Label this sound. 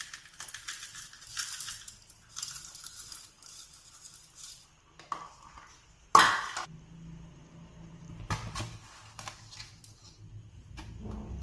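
foil packet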